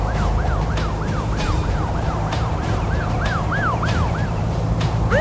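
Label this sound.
siren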